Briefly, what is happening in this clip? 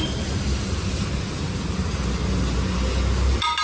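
A metal spatula stirring and scraping spiced egg as it sizzles on a hot griddle.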